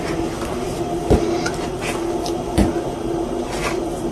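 Two short, sharp snaps of stiff cardstock pages being turned in a bound manipulative packet, about a second and a half apart, over a faint steady hum.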